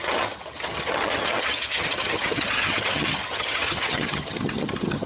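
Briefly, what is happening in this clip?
Charcoal poured from a paper sack into a metal chimney starter: a dense, continuous clatter and clinking of lumps striking the metal can and each other.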